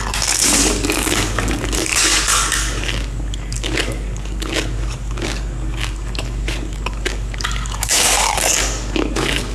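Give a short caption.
Close-miked eating of crisp Indian street snacks.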